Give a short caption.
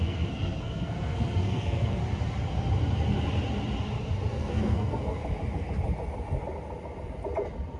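Train passing through the station.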